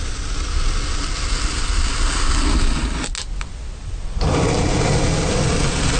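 Kinetic sand being cut: a grainy, crunching scrape as a tool picks and slices through the packed sand. About three seconds in it breaks off with a couple of sharp clicks, then a long steel blade slices through the sand with a louder, fuller crunch.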